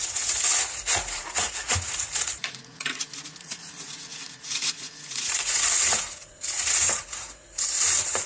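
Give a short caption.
Kitchen knife slicing raw white cabbage on a plastic cutting board: a run of crisp, crunchy cuts through the leaves, each with a light tap of the blade on the board.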